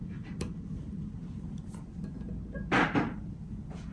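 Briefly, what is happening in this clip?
Wooden chopsticks picking at simmered fish in a ceramic plate: a few faint clicks.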